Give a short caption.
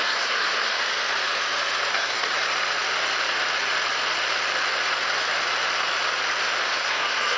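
Electric motor of a K'nex roller coaster's chain lift running with a steady mechanical whirr, the plastic chain rattling along the track as it hauls the car up.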